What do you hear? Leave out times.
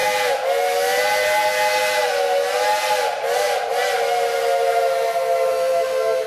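Steam whistle of Shay geared locomotive No. 6 blowing a long blast, several notes sounding together.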